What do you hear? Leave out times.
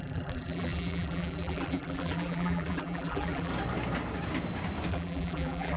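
Kobelco K905LC-II excavator's Mitsubishi four-cylinder diesel engine running while the boom and bucket are worked, its note swelling and easing several times, with scattered clanks and knocks from the machine.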